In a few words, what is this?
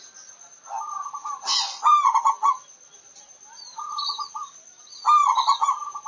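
dove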